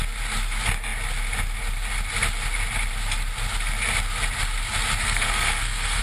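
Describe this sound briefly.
Steady driving noise of a 1986 Toyota pickup moving fast on a dirt road, picked up by a camera mounted on the outside of the body by the front wheel: tyres on the dirt and wind over the camera make a constant low rumble.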